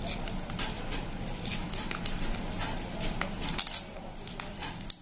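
Wet squelching and irregular sticky clicks of ripe palmyra palm fruit pulp being squeezed by hand through a net strainer into a glass bowl. The sound drops away about five seconds in.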